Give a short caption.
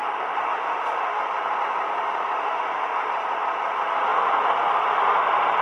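Sound decoder in a Roco H0 model of a DB class 628.4 diesel railcar playing its diesel engine idling, heard through the model's small onboard speaker with no deep bass.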